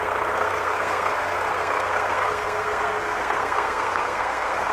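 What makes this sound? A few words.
tractor engine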